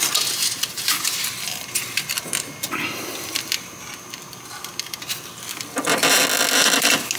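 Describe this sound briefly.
Scattered light clicks, clinks and scrapes of hands and a tensioner tool working a ribbed accessory drive belt onto its pulleys.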